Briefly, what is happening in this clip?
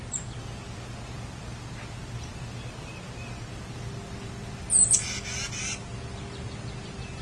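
Tufted titmouse calling in repeated bouts.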